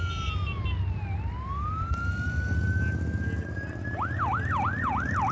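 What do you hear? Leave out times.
A siren sounds a slow wail that rises and falls.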